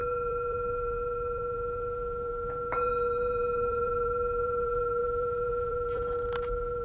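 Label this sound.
bell bowl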